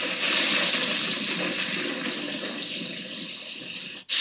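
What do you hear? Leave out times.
A small white noise machine's speaker playing its thunder sound: a steady rushing noise with low rumbles swelling and fading.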